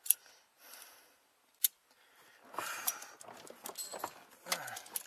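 Small metal hand tools and parts being handled and clinking: two sharp clicks, then a couple of seconds of busy jangling and rattling.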